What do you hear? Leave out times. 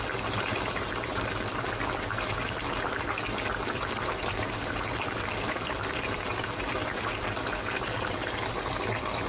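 Pot of okra soup simmering on the stove.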